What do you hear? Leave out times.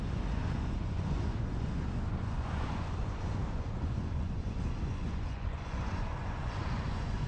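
Steady wind rush and road noise from a CSC City Slicker 3.2 kW electric motorbike being ridden at road speed, with a heavy low rumble of wind on the microphone.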